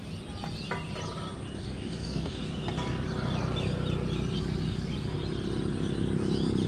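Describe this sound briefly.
Birds chirping over steady outdoor background noise.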